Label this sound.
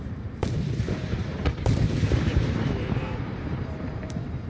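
fireworks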